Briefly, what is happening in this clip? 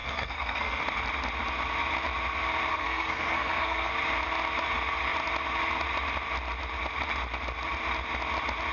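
Racing jet boat's engine running steadily at high speed, a loud unbroken drone from the open cockpit. Heavy wind rumble buffets the microphone.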